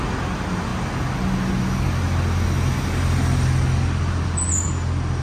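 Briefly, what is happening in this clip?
Street traffic noise: a motor vehicle's engine running close by over road noise.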